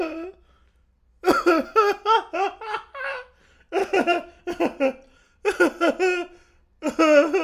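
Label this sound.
laughter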